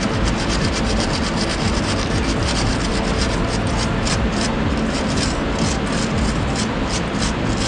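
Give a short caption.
Steel wire brush scrubbed back and forth over the threaded bolt of a car's anti-roll bar link in rapid, even strokes, cleaning dirt and corrosion from the threads so the nut will undo more easily.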